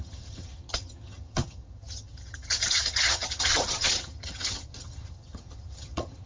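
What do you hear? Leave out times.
Football trading cards being slid apart and flipped through by hand: four spells of dry, scratchy rustling, with a few single knocks in between.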